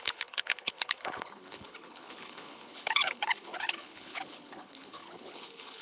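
Rapid sharp clicks of a hand staple gun fixing plastic sheeting to wooden formwork boards, stopping about a second in. Then plastic film crinkles as it is handled.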